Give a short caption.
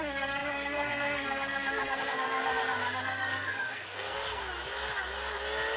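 Dremel rotary tool with a sanding drum sanding a notch into a strip of wood.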